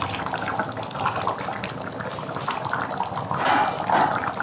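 Thick chicken curry simmering in a pan, bubbling and popping quietly, with one sharp knock about three and a half seconds in.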